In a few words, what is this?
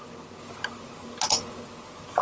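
computer mouse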